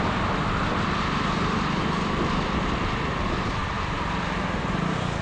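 Steady road and traffic noise from a moving vehicle, a continuous low rumble with no distinct events.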